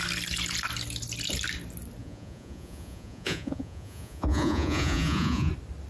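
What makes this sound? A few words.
pouring liquid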